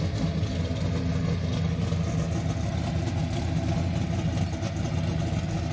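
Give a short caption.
Red first-generation Camaro drag car's race engine idling steadily.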